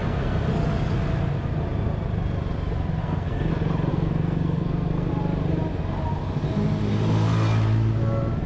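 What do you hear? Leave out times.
Motorcycle engine running under way, its note rising and falling a few times as the speed changes.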